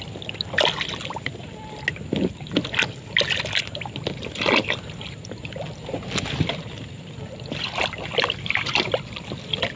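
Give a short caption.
Irregular splashing and sloshing of swamp water with scattered sharp knocks and clicks, as a set fishing line is worked up from deep under tree roots.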